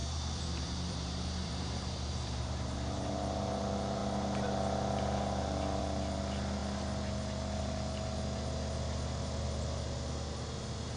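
A distant motor engine hum that swells and then fades over several seconds, over a steady low rumble.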